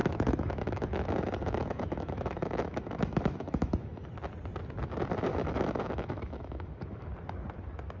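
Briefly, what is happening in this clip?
Fireworks display.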